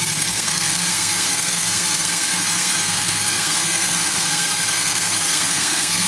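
Electric drill running steadily under load with an extra-long 1/4-inch bit, boring the converter fill hole down through a Powerglide transmission pump's stator support. It cuts off abruptly right at the end.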